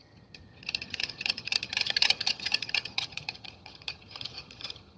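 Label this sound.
clicking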